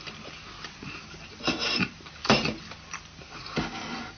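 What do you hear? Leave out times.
Close-miked eating sounds: loud open-mouthed chewing, smacking and biting on a soft chocolate treat, in irregular bursts.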